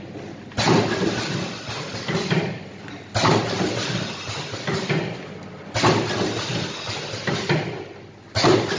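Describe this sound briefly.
Alcohol-pad sachet-making machine running in automatic cycles.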